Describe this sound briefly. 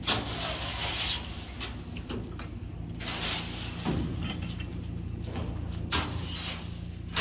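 Steady drone of the CAT backhoe loader's diesel engine idling, under repeated irregular scrapes and knocks of a metal rake and pitchfork dragged across the steel floor of a dump trailer as wet leaves are pushed out.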